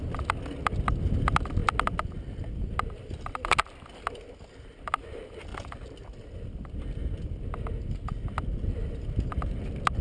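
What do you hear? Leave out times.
Mountain bike riding fast down a dirt forest trail: a low rumble of tyres and air over the handlebar-mounted camera, with dense clattering rattles as the bike and camera shake over bumps.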